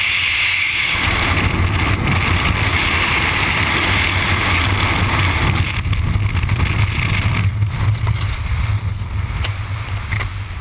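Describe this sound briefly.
Freefall airstream rushing over a helmet-mounted GoPro camera's microphone, loud and steady.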